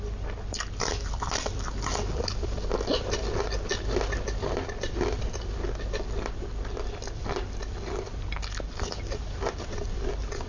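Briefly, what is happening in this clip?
Close-miked chewing of rendang beef with the mouth closed: wet mouth clicks and smacks throughout, with a few sharper clicks.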